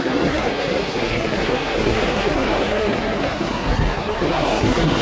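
Small waves breaking and washing over a shingle beach, a steady rushing wash, with low wind buffets on the microphone about three and a half seconds in.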